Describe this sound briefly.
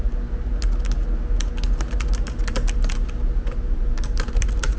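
Typing on a computer keyboard: a run of quick, irregular key clicks over a steady low room hum.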